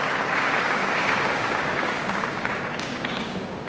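Audience applauding, loudest about a second in and slowly fading away.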